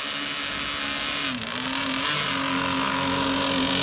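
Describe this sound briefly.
Large RC speedboat's two-stroke gas engine running at high revs as the boat planes across the water.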